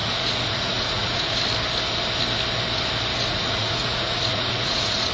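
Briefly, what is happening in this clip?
Steady hiss of background noise with a low hum and a faint steady tone underneath, unchanging throughout.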